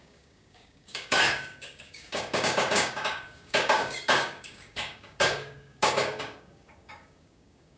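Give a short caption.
Metal clanking and rattling from the chain-hung transmission and transfer case shifting on an engine hoist.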